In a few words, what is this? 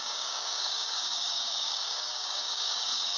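angle grinder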